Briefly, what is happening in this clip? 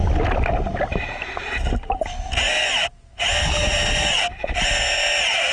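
Hydraulic chainsaw running underwater as it cuts through a wooden dock post, a steady high whine.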